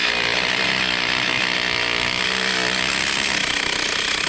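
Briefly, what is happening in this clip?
Cordless angle grinder with a cut-off disc spinning up and cutting into a transformer's laminated steel core, a loud grinding over a high motor whine.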